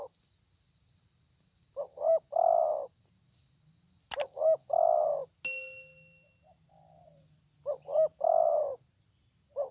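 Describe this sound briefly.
Spotted dove cooing.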